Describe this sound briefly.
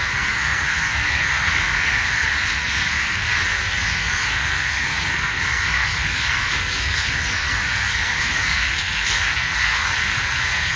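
A large flock of birds calling together at dusk as they gather over the trees to roost: a dense, unbroken chatter of many overlapping calls at a steady level.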